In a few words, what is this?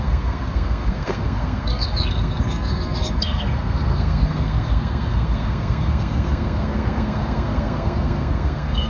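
bird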